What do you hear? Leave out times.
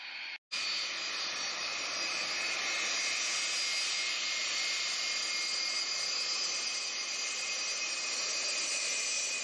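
Boeing 737 jet engines at takeoff power, a rumble and hiss that thins out as the airliner lifts off and climbs away.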